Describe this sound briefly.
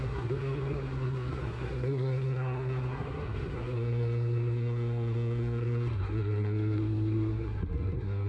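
Suzuki GSX-R750 SRAD's inline-four engine running on the move.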